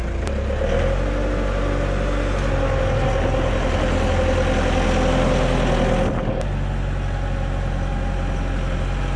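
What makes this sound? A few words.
loader engine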